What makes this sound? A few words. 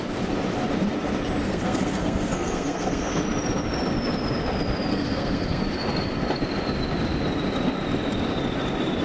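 diesel locomotive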